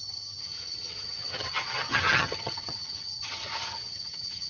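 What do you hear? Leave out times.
Irregular knocks and taps of hand building work, over a steady high-pitched insect drone.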